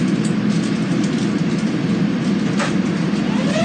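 Steady low rumble inside a moving Metro-North M7A electric commuter railcar. A brief falling squeal comes about three seconds in, and near the end a whine rises and then holds steady.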